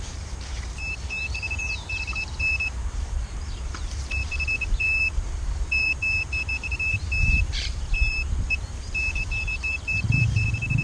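Handheld metal-detecting pinpointer beeping as it is probed into a dug soil plug: runs of short high beeps that now and then hold into a steady tone, signalling metal close by. A low rumble sits under it, growing near the end.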